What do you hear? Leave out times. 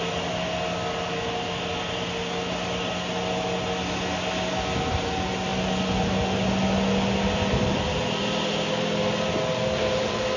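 Jet engines of an Airbus A320neo idling while the airliner taxis slowly.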